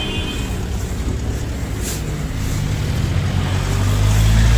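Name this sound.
bus engine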